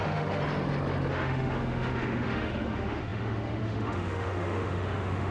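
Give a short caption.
Vintage biplane's piston engine and propeller running in flight, the pitch rising and falling as the aircraft banks and manoeuvres.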